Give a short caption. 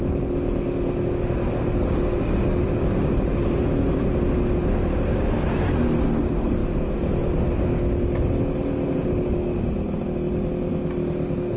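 Motorbike engine running steadily during a ride.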